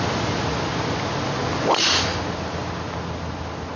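A golf driver striking a teed-up ball on a full tee shot: one sharp crack about two seconds in, with a short ringing tail.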